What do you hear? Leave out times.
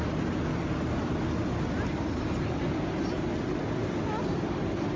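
Steady low drone of a passenger airliner cabin, engine and air noise holding even throughout.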